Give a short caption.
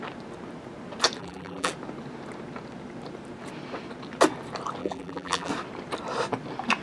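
Close-up chewing of a mouthful of fried rice: irregular wet smacks, clicks and crunches of a person eating.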